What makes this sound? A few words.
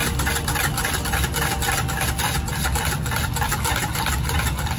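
whisk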